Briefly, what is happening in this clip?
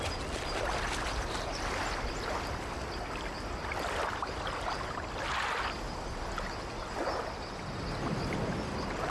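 Small sea waves washing in and splashing at the shore, a steady wash of water broken by frequent short splashes.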